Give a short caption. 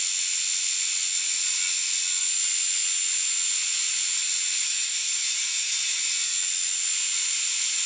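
Grizzly G4003G metal lathe turning a steel bolt, the cutting tool taking a cut as the chuck spins: a steady, high-pitched hiss and whine.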